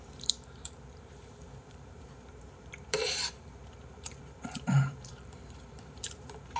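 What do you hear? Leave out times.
Eating abalone rice porridge with a metal spoon: a few short chewing and mouth noises.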